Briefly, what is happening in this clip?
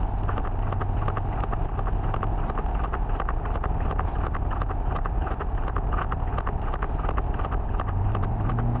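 Sped-up in-car sound of a Triumph TR5 on the move: the 2.5-litre straight-six engine with wind and wet-road tyre noise in a steady drone, overlaid by a rapid fine ticking.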